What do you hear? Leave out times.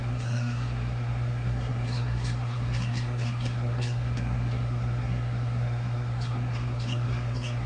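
A pet chattering: many short, quick chirps and clicks, coming in little runs, over a steady low hum.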